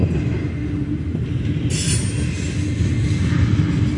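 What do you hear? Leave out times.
Double-stack intermodal freight train rolling past: a steady low rumble of the cars on the rails.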